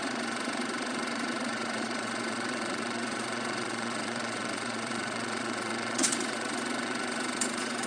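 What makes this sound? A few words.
film projector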